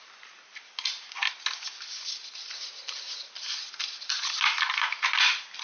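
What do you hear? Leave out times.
Thermal label paper being handled: rustling, crinkling and tearing-like peeling sounds in irregular bursts as the label stock is unrolled, peeled and fed into a small thermal printer.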